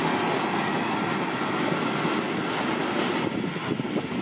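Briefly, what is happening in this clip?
A long freight train of sliding-hood steel-coil wagons (Shimmns type) rolling past close by, its wheels running continuously over the rails.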